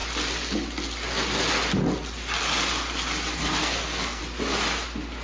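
Handling noises: rustling and soft knocks, with one louder thump about two seconds in.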